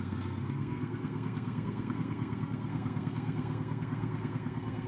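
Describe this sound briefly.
Motor launch's inboard engine running at low speed as the boat manoeuvres slowly in the harbour: a steady low throb.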